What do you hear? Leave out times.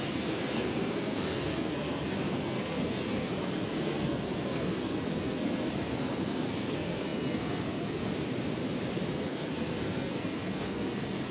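Radovna river rushing through the narrow gorge: a loud, steady noise of white water over rocks.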